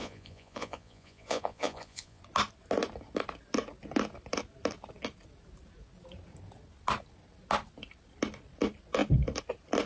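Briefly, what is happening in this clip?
Hard chalk being bitten and chewed close to a microphone: a long run of sharp, crisp crunches.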